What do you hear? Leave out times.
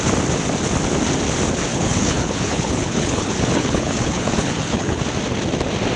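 Wind buffeting the microphone: a steady rushing noise with no clear engine note.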